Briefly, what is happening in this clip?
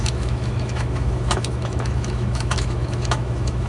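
Scattered light clicks and taps of hands working on the metal PC case to free an expansion card, over a steady low hum.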